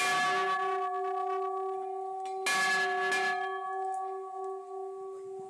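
Hanging brass temple bell struck twice, about two and a half seconds apart. Each strike rings on in long, steady, slowly fading tones.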